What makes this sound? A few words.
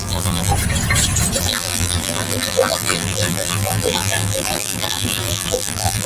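pouring water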